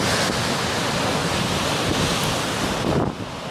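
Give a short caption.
Heavy storm surf on a lake breaking against a rocky shore, with strong wind buffeting the microphone and a few dull low thuds of waves striking rock.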